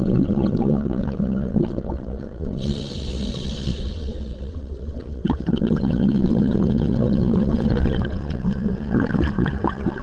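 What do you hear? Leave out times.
A scuba diver breathing through a regulator underwater.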